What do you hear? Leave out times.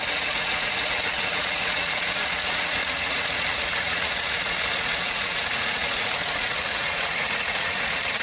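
A Jeep's V6 gasoline engine idling steadily with the hood open; the engine is due for top-end repair work.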